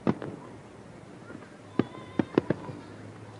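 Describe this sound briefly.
Aerial fireworks shells bursting about a kilometre away: a string of sharp, distant bangs at irregular intervals.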